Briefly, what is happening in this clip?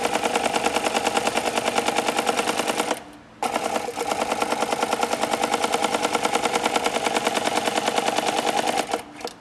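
Dematron HD-C 441 cylinder-arm walking-foot leather sewing machine stitching through thick leather with a rapid, even clatter of needle strokes.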